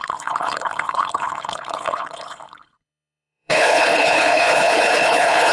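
Electric fluid transfer pump, powered from a 12-volt jump-starter pack, drawing transmission fluid out of a pitcher through a hose with an uneven gurgling and slurping. After a short cut, it runs with a loud, steady whine for about three seconds and stops near the end.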